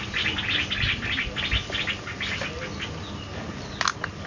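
A bird calling with a fast run of repeated short, high chirps, about six a second, that fades out a couple of seconds in. A single sharp click follows near the end.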